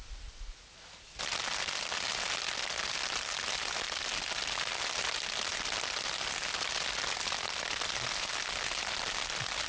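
Heavy rain pattering steadily on the fabric of a Southern Cross 2 tent, heard from inside the tent; it starts abruptly about a second in.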